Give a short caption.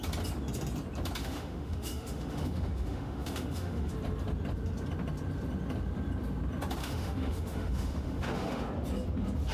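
Ship-to-shore container crane at work, heard from the operator's cab: a steady low rumble from the hoist and trolley drives, with frequent clicks and knocks, as a container is lifted out of the ship's hold and carried over the wharf.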